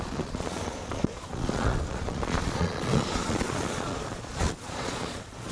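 Wind rushing and rustling against the fabric of an ice-fishing tent in a blizzard, with a few light knocks.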